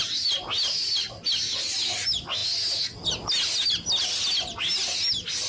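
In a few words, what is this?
chicks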